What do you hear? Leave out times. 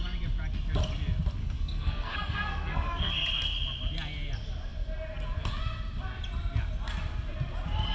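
Volleyball rally on a hardwood gym court: several sharp slaps of the ball being hit.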